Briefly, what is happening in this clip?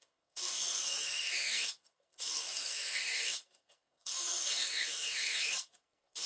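Parkside Performance 12V brushless cordless drill boring a run of holes in wood, one after another.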